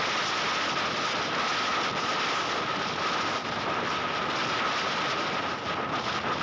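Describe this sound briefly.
Strong wind buffeting the microphone of a moving vehicle, with a steady high whine under the rushing noise.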